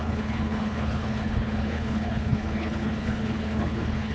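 A steady low motor hum that holds one pitch throughout, with a single short knock about two and a half seconds in.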